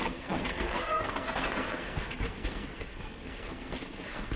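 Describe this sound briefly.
YT Capra Core 3 MX mountain bike riding down a rough trail: steady tyre and trail noise with frequent sharp knocks and rattles as the bike goes over rough ground.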